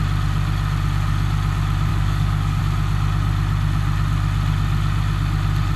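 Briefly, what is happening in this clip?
Heavy construction machine's diesel engine running steadily at an even speed, with no revving or change.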